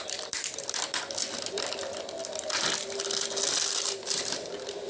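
Hard plastic toy pieces clicking together as they are handled, then a clear plastic packaging bag crinkling and rustling in the hands from about halfway in.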